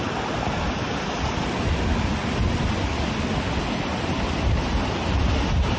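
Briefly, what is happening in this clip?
Steady outdoor rushing noise.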